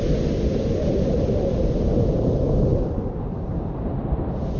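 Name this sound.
waterfall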